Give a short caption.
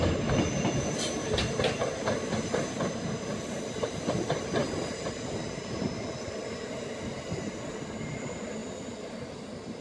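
A Queensland Rail electric suburban train pulling away.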